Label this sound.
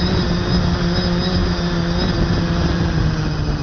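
drone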